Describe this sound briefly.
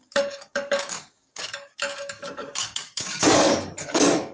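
Steel screwdriver tip clicking and scraping against the steel circlip and pressure plate of a Norton Commando clutch as the large circlip holding the diaphragm spring is prised out of its groove.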